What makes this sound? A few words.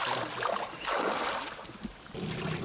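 water splash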